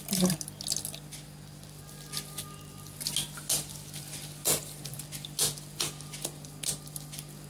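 Wet, freshly churned butter squished by hand and lifted out of a steel mixer jar, with drips and small splats of water as butter balls are squeezed and dropped into a plate of ice water. The sound is a scatter of short, sharp wet clicks and splats with quiet between them.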